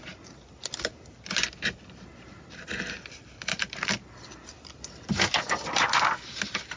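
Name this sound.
craft tools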